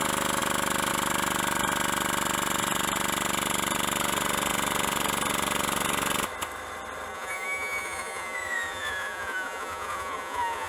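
Motor-driven shop machinery running with a steady, strongly pitched drone, cutting off abruptly about six seconds in. A fainter whine then falls steadily in pitch over the last four seconds.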